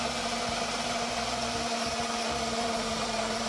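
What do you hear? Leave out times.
Femi NG120 portable band saw cutting dry through 2-inch square steel tubing with a quarter-inch wall.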